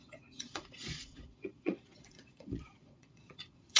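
Irregular small clicks and knocks of a front door's handle and lock being handled and tried, with a short scrape about a second in and a louder sharp click near the end.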